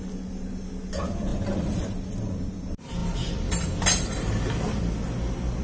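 A metal spatula clinking and scraping against a glass baking dish as a portion of baked potato gratin is served. There are three sharp clinks in quick succession past the middle, the last one the loudest.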